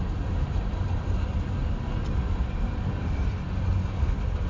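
Freight train tank cars rolling past, a steady rumble of steel wheels on the rails.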